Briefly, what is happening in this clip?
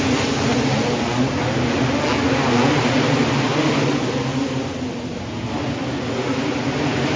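A pack of 500cc outlaw cage karts racing, several engines running hard together.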